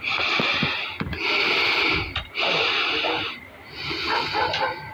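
A person breathing heavily close to the microphone, one hissy breath about every second, with a few light knocks.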